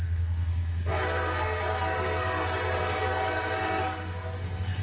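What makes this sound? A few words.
train horn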